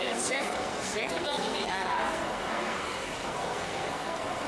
Hoog-Catharijne CS en Leidseveer, Utrecht, Niederlande - entrance "hello city"
the entrance of the shopping mall build in the 1970ies from the main station, recorded next to a plant
Utrecht, The Netherlands, 7 May 2012, 14:30